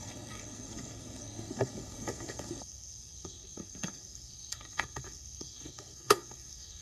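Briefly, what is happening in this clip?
Plastic quart oil bottle and oil filler cap handled at the engine's filler neck: scattered sharp clicks and taps.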